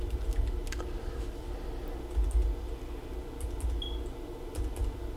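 A few separate computer keyboard keystrokes clicking, sparse and light, over a low steady hum.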